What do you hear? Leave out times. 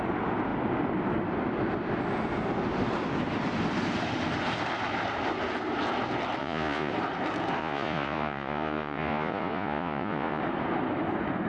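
Formation of twin-engine F/A-18 Hornet jets taking off and climbing away, their engines making a loud, steady jet noise that holds level throughout.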